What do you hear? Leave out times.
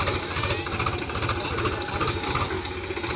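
Powertrac 439 Plus tractor's diesel engine running steadily under load in first gear, high range, pulling a two-row potato planter, with a regular pulsing beat.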